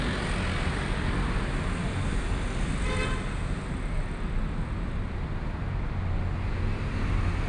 Sec., Minquan E. Rd., Zhongshan Dist. - soundwalk
Walking in the underpass, Environmental sounds, Walking on the road, Motorcycle sound, Traffic Sound, Binaural recordings, Zoom H4n+ Soundman OKM II